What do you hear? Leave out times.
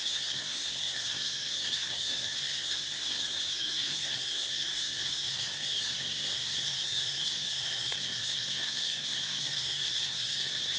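Steady insect chorus in the trees, a continuous high-pitched drone that holds at an even level throughout.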